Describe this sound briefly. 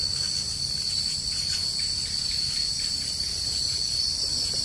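Insects chirping steadily in a continuous high-pitched ring, like a night-time cricket chorus.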